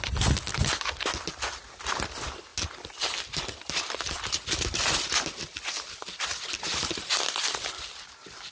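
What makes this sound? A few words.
footsteps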